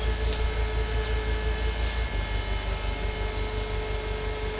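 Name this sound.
rumble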